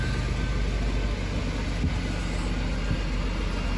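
Scania articulated lorry's diesel engine running with a steady low rumble as the lorry drives off, with a brief low thump about two seconds in.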